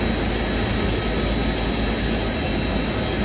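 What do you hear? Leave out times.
Steady jet-engine noise from airliners on the apron, with a thin, steady high whine over it, as an Airbus A320-family jet is pushed back from the gate.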